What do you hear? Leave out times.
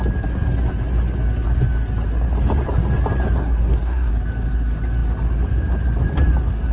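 Vehicle engine running at low speed with a heavy low rumble while driving over a rough, rocky dirt road, with occasional knocks and rattles as it jolts over stones and ruts.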